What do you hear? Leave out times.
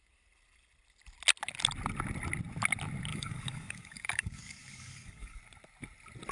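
Scuba diver's exhaled bubbles and regulator breathing, heard underwater through a camera housing.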